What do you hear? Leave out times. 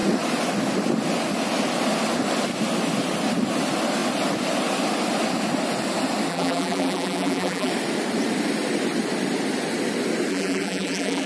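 Brook in flood after heavy rain, its muddy water rushing over a submerged low road bridge in a steady, loud, unbroken torrent.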